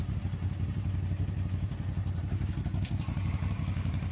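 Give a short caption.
An ATV engine running steadily at a constant speed, a low even hum with no revving.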